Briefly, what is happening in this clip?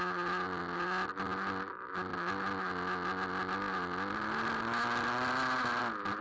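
Traxxas Nitro Rustler's small two-stroke nitro glow engine running at a steady buzzing idle.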